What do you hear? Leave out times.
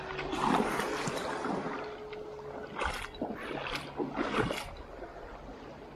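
Small sea waves lapping and splashing against shore rocks at the water's edge, with several louder splashes.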